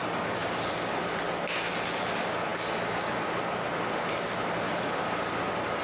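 Steady room hum and hiss with a few short, sharp clicks scattered through; the loudest click comes a little under two seconds in.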